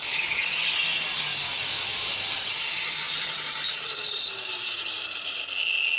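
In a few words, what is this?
angle grinder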